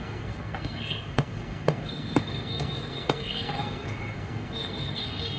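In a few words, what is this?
slime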